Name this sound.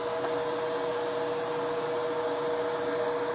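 fan motor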